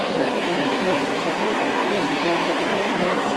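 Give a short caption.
River rapids: fast water rushing steadily over stones.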